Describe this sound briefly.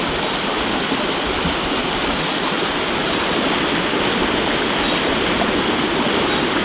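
Small forest stream rushing over rocky cascades: a steady wash of running water.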